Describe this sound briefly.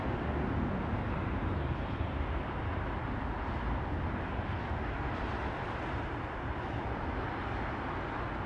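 Airliner jet engines running at taxi power, heard through steady wind noise on the microphone.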